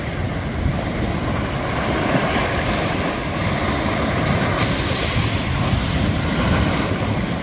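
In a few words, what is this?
waves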